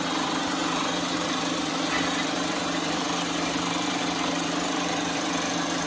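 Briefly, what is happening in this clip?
16mm film projector running, a steady mechanical whir and hum with an even hiss, during a stretch of the film without dialogue.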